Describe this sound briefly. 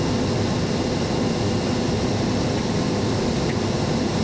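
Kodiak 100's single Pratt & Whitney PT6A turboprop engine and propeller heard inside the cockpit in flight: a loud, steady drone with a constant high whine over it.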